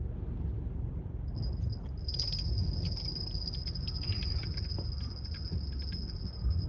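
Spinning fishing reel being wound in, bringing in a small fish on the line. It gives a steady high-pitched whine with light rapid clicking, starting a couple of seconds in.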